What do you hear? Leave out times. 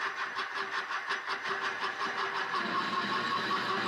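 Grizzly G0769 mill-lathe combo's DC-driven lathe spindle running at about 500–600 RPM, turning soft aluminum bar under a 20-thousandths depth of cut.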